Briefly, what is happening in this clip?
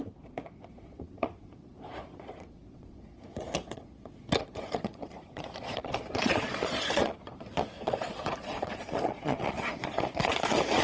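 A toy-train box being opened by hand: scattered light clicks and taps.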